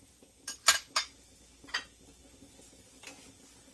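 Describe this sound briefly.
A serving spoon clinking against a glass cooking pot.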